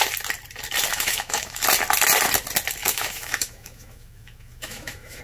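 Pokémon booster pack's foil wrapper crinkling as it is torn open, in dense rustling bursts for about four seconds. After that it goes much quieter, with only a few faint ticks.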